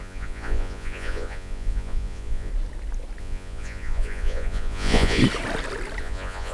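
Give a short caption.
River water lapping and trickling.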